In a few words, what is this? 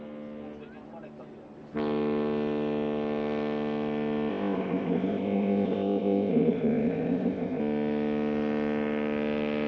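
ship horn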